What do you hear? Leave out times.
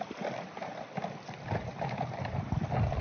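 A small boat being paddled along a shallow creek: the paddle knocks irregularly against the hull and dips and splashes in the water.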